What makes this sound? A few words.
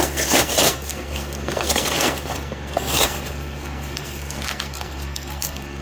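paper wrapping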